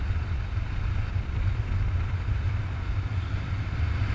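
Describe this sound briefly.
Wind rushing over the camera microphone in paraglider flight: a steady low rumble with a hiss of airflow.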